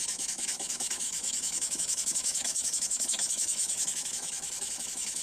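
800-grit sandpaper rubbed by hand in quick, light back-and-forth strokes over the translucent plastic scale of a Victorinox Swiss Army knife: a fast, even scratching, the fine-grit stage of smoothing the scale after the printed logo has been sanded off.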